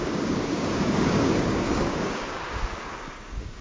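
Sea surf breaking and washing up the shore close by, a loud continuous rush of water that eases a little toward the end as the wash draws back, with some wind on the microphone.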